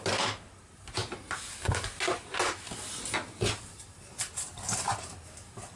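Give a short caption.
Acrylic stamp blocks, clear stamps and an ink pad being packed away on a craft table.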